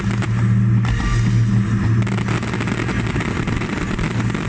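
Fireworks finale barrage: many shells and comets launching and crackling over a steady low drone, turning into a thick, rapid crackle of small reports about two seconds in.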